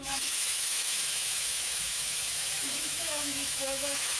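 Cooked beans ladled into hot oil in a frying pan, setting off a loud, steady sizzle that starts suddenly about a quarter second in.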